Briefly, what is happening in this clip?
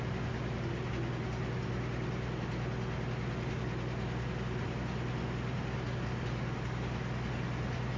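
Old Frick circular sawmill running: the big head saw and its drive give a loud, steady hum with a strong low tone.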